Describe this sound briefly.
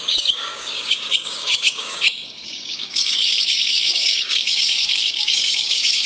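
A series of recorded bird songs and calls from several different species, played back one after another.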